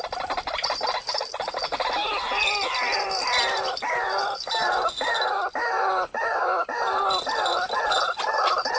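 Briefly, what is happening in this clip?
White-breasted waterhen calling.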